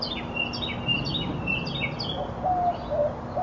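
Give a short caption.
Northern mockingbird singing: a long run of varied high phrases, each repeated a few times before it switches to a new one.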